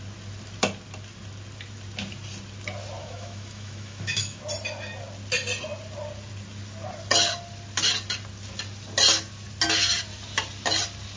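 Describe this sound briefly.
Flat steel spatula stirring and scraping a thick frying tomato-and-spice masala around a black wok (kadhai), the masala sizzling.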